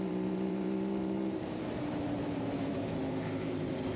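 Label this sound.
ATV engine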